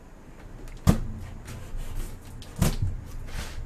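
Cardboard shipping box being handled and opened by hand: two sharp knocks, about a second and a half and about two and a half seconds in, with fainter scraping and rustling of cardboard between them.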